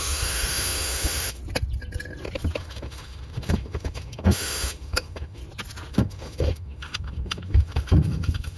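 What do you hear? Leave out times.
Metal tools and parts clinking and knocking during hand work under a car at the oil pan.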